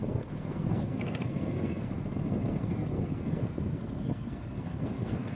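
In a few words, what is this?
diesel engine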